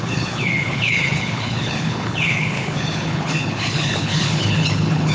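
A run of short, high-pitched animal calls that slide down in pitch, the loudest ones about a second in and about two and a half seconds in, over a steady low hum.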